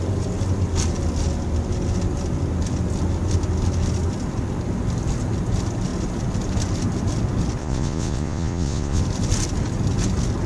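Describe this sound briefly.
Car engine and road noise heard from inside the cabin, a steady low hum that grows louder as the car pulls away and gathers speed.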